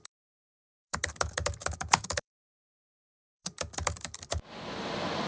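Computer keyboard typing, in three quick bursts of rapid key clicks with dead silence between them. Near the end, a steady hiss of room noise fades in.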